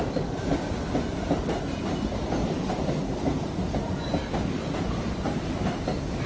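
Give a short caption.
R62A subway train pulling out and passing along the track: a steady heavy rumble with rapid clicks of the wheels over rail joints.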